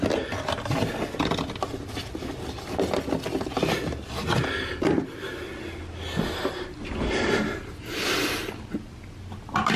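Household items being handled and shuffled in an under-sink kitchen cabinet: scattered knocks, scrapes and rustling. A few sharper clicks come near the end as a detergent pod is set into the dishwasher's plastic soap dispenser.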